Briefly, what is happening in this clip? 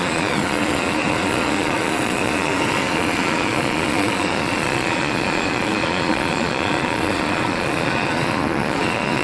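Electric angle grinder running continuously under load, its disc grinding the edge of a stone slab.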